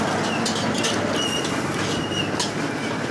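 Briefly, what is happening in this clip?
Steady street traffic noise with frequent sharp metal clinks and knocks, some ringing briefly, as a wire strainer basket is dunked and shaken in a steel pot of boiling noodle broth.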